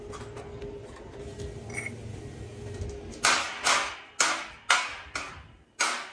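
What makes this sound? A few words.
hammer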